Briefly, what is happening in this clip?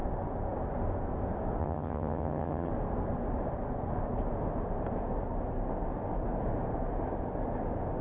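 Steady drone of a coach's engine and tyres, heard from inside the passenger cabin while it drives through a road tunnel.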